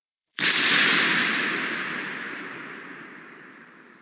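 Recorded impulse response of York Minster cathedral: a single sharp bang like a gunshot about half a second in, then a long hissing reverberant tail that fades away steadily over several seconds. It is the impulse bouncing off the cathedral's walls, with a reverberation time of about eight seconds.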